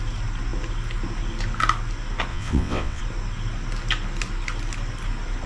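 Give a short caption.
Chewing and crunching crispy pata, deep-fried pork leg: irregular crisp crackles and wet mouth clicks, with a steady low hum underneath.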